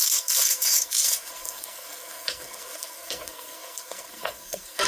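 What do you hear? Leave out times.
Tomatoes and onions frying in a nonstick wok, stirred with a wooden spatula.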